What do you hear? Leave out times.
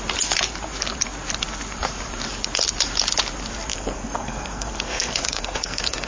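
Irregular sharp clicks, scrapes and rustling from a tree climber's rope and metal climbing hardware (carabiners, pulleys, lanyard) working against a pine trunk, in small clusters with short gaps between.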